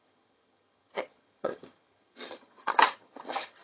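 Tabletop handling noises: a few short clicks and rustles, the sharpest about three seconds in, as craft materials are moved about, including a plastic organiser box of brads being cleared away and a spool of thread set down.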